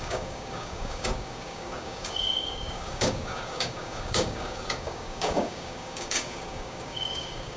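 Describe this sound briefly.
Hands fitting a chrome single-lever shower handle onto its valve stem: a low handling rumble.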